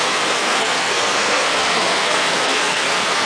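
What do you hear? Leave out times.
Waterfall rushing: a steady, unbroken roar of falling water.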